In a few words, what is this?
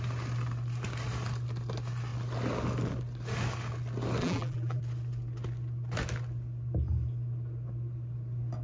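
plastic bag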